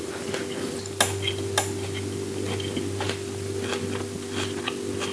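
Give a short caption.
A person chewing a mouthful of lettuce salad: faint crunching with many small clicks, over a steady low hum.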